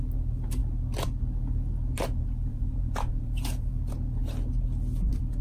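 Silk Slimers' Pink Watermelon Cloud slime being squeezed, kneaded and pressed by hand on a countertop, giving irregular soft crackles and snaps, with a dull bump about four and a half seconds in.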